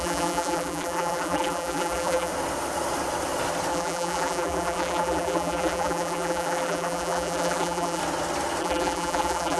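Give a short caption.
Motor-driven cast-aluminium meat grinder running steadily, its auger crushing chocolate lollipop discs and forcing them out through the plate.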